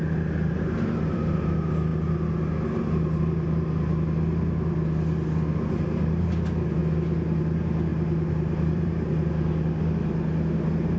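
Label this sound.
engine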